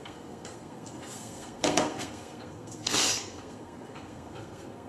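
Cards and hands handled on a table covered with playmats: a light knock about one and a half seconds in and a short brushing slide about a second later, over faint room noise.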